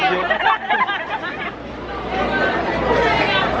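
Chatter: several people talking over one another, with a laugh near the end.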